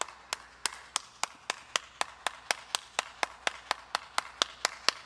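One person clapping alone in a steady, even rhythm, about three claps a second, over a faint low hum.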